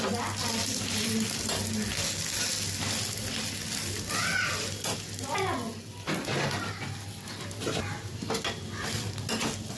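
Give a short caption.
Egg-dipped bread slices frying in oil in a pan, sizzling steadily, with sharp clicks and scrapes of a spatula against the pan as the slices are pressed and turned.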